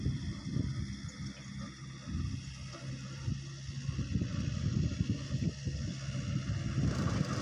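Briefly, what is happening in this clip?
Yanmar diesel tractor engine running steadily under load while driving a rotary tiller through grassy soil, with the tiller churning the ground.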